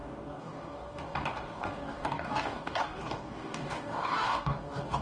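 Pistol with a weapon light being handled against a hard plastic holster and pushed into it: a run of light clicks and taps from about half a second in, a scraping rub near the end, and a sharp click at the very end as the gun seats in the holster.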